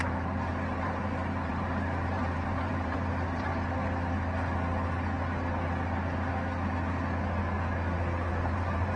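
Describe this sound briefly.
John Deere tractor's diesel engine running steadily under load as it pulls a pipe-laying ripper through wet ground.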